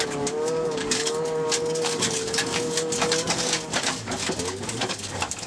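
Rally car engine heard from inside the cabin, held at high revs as a steady high-pitched drone, with gravel and stones clattering against the underbody. About four seconds in, the high note drops away to a low engine rumble as the car slows for a corner.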